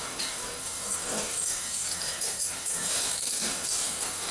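Small dog scrambling about with a toy on a hardwood floor: quick clicks and scuffs, with a few brief faint whines.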